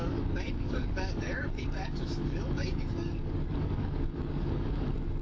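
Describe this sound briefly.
Steady engine and road drone inside a moving car's cabin, with indistinct voice-like sounds over it.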